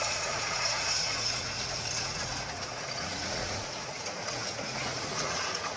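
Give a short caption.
Active landslide: soil, rubble and wrecked house debris sliding and breaking up, a continuous rumbling, rushing noise.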